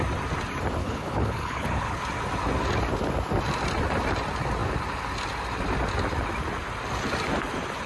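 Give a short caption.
Wind buffeting the microphone from a moving car's window, with a low rumble of the car and its tyres on the rough road underneath.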